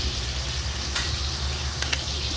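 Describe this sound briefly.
Electric fan running: a steady hiss over a low hum.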